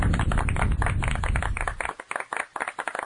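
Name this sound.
applause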